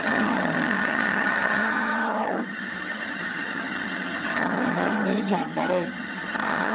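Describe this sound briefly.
EMG loudspeaker sound of a myotonic discharge.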